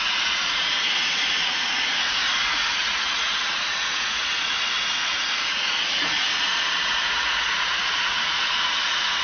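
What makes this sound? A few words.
hair dryer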